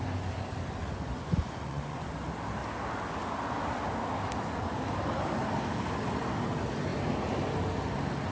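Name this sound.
vehicle engine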